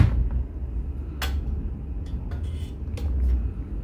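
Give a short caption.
Sheet-metal hard drive mounting bracket clinking and clicking in the hands as a hard drive is fitted into it: a handful of sharp metallic clicks.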